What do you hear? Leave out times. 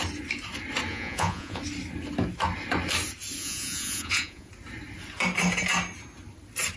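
Irregular clicks, taps and scraping from chrome shower rail fittings being handled and fitted against the wall brackets, with a screwdriver working a bracket's small fixing screw.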